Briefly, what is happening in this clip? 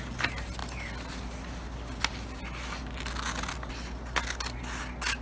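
Scissors cutting through construction paper in many short, irregular snips, over a steady low hum.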